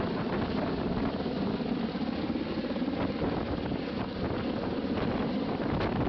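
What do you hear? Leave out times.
Loud, steady roar of a helicopter hovering overhead, its rotor downwash buffeting the microphone with heavy wind noise, while a person rides a jungle penetrator on the hoist cable.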